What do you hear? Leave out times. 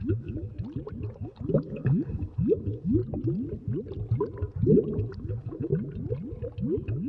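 Water at a rolling boil: a dense, irregular stream of low bubbles bursting and gurgling, with no let-up.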